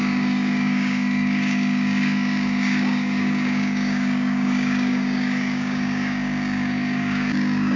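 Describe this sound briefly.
Numatic Henry Wash carpet and upholstery cleaner running in shampoo mode, its water pump giving a steady low hum while cleaning solution is sprayed through the upholstery tool onto a fabric sofa.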